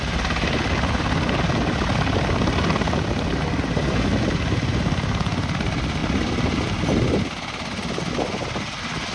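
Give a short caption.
UH-60 Black Hawk helicopters flying low and setting down on the grass: the main rotors beating and the twin turboshaft engines giving a steady high whine, loud throughout.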